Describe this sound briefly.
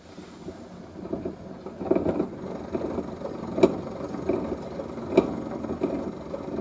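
Spring-wound gramophone motor and turntable starting and running up to speed.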